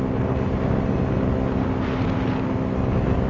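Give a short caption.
Powered paraglider's paramotor engine and propeller running steadily at an unchanging pitch in flight.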